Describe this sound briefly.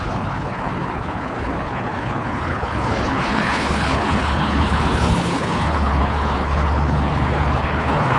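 Steady road traffic on a multi-lane avenue: cars passing with tyre noise over the low hum of engines from a line of vehicles.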